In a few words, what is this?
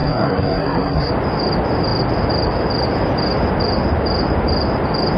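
insect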